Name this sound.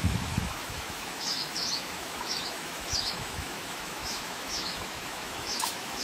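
bird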